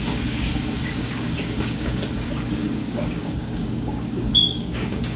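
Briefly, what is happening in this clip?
Soy sauce being poured into a hot wok, the liquid hissing and sizzling as it hits the pan.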